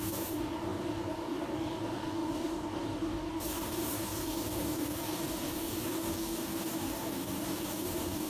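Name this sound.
machine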